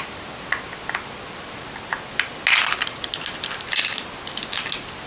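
Sharp clicks and snaps of hard plastic as a nail nipper pries at a MAC eyeshadow compact to pop the pan out, the loudest snap about two and a half seconds in and a few more clusters of clicks after it.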